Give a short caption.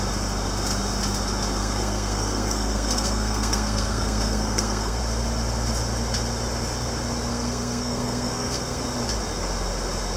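Double-decker bus interior on the move: a steady low engine hum over tyre and road noise, with a few faint clicks and rattles.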